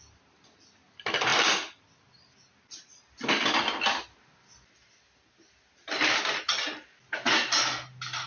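Lengths of wooden rails and spindles clattering as they are set down on a plastic folding table, in several bursts a second or two apart.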